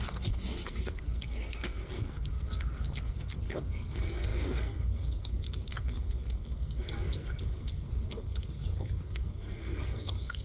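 A deer chewing grapes bitten straight from the bunch, with irregular soft crunches and clicks as it bites and chews.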